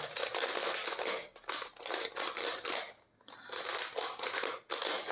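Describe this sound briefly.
Non-magnetic plastic YuXin Treasure Chest 3x3 puzzle cube being turned quickly by hand, its layers clicking and clacking in rapid runs.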